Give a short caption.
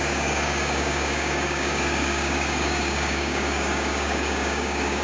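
Tata Hitachi EX70 excavator's diesel engine running steadily as the machine crawls down off a lorry bed.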